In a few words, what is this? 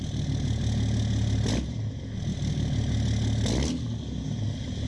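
engine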